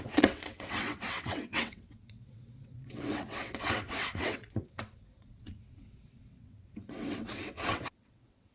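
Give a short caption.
Kitchen knife cutting through raw fatty pork on a plastic cutting board.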